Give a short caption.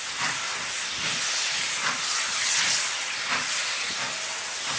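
Norfolk & Western J-class 4-8-4 No. 611 steam locomotive working a passenger train. It gives a steady steam hiss, and its exhaust beats grow louder and more distinct as it approaches.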